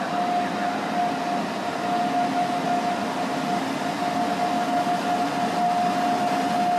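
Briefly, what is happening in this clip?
Electric locomotive hauling an intermodal freight train of truck trailers on rail wagons, approaching along the track and passing close by, growing steadily louder. A constant high tone runs through it.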